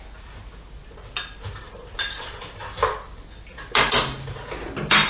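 A utensil knocking and scraping against a large steel stockpot of potato stew, in a handful of separate knocks, the loudest a little over three and a half seconds in.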